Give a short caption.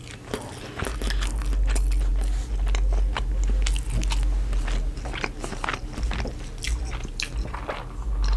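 Close-miked chewing and mouth sounds of someone eating cilantro rice and chicken fajitas.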